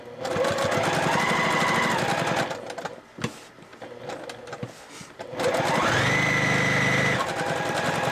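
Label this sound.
sewing machine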